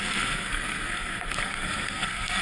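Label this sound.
snow sliding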